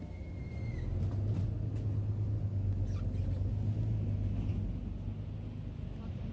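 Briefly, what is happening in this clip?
Inside a moving double-decker bus: a steady low diesel engine hum with road noise and light rattles.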